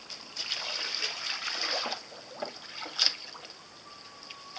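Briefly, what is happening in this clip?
Small toy hydrofoil kayak towed across the water on a line, splashing and skimming the surface.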